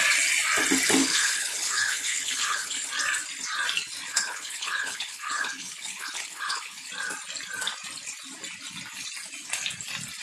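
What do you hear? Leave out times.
Masala-coated Indian mackerel sizzling in hot oil in a frying pan as the fish are laid in one after another.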